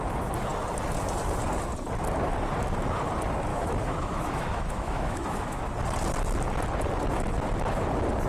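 Wind buffeting the microphone of a camera mounted on a moving mountain bike: a loud, steady rushing noise.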